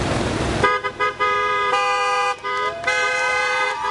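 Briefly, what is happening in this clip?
Car horns honking in street traffic.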